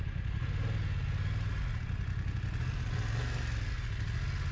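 Motorcycle engine pulling away from a standstill and accelerating, shifting up into second gear, with wind noise on the camera's built-in microphone.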